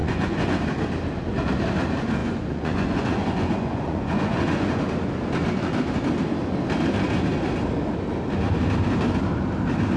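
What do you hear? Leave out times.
Freight cars of a mixed freight train rolling past at close range, loud and steady, with wheels clicking over the rail joints in a repeating rhythm.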